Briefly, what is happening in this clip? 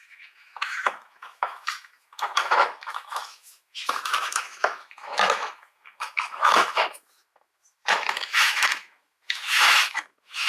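Cardboard packaging and paper being handled: a string of short rustles, scrapes and a few sharp knocks, with brief silent gaps between them, as a small cardboard box and a paper user guide are lifted out of a laptop carton.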